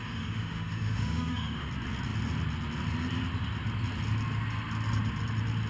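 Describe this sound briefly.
A 1300 cc stock car's engine idling steadily, heard from inside the stripped cabin.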